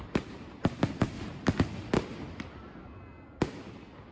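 Aerial firework shells bursting overhead. A quick irregular run of sharp bangs fills the first two and a half seconds, then two single bangs come near the end, over a wash of noise that fades between them.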